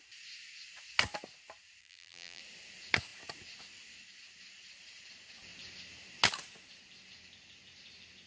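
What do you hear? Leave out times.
Axe splitting a firewood log.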